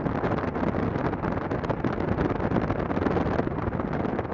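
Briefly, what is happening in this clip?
Wind rushing over a helmet-mounted camera's microphone on a moving motorcycle, a steady loud roar with the motorcycle's running noise mixed in.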